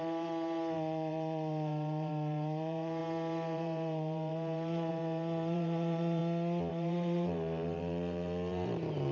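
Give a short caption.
Greenworks battery electric chainsaw cutting through a thick log under heavy load, its motor whine holding one steady pitch with two brief dips.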